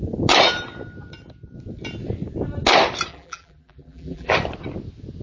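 Four handgun shots fired one at a time at an uneven pace, each a sharp crack with a short tail.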